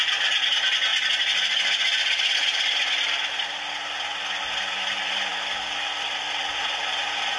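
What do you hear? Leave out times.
DCC sound decoder in an OO gauge Bachmann Class 47 model diesel locomotive playing its recorded Class 47 diesel sound through the model's small speaker.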